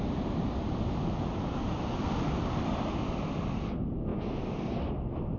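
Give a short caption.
Steady surf noise from waves on the beach, with wind rumbling on the microphone.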